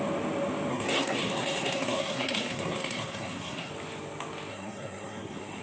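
Blended red chili poured from a plastic blender jug into a pot of boiling water: a crackly splashing patter starts about half a second in and lasts about two seconds, over steady bubbling that goes on after it.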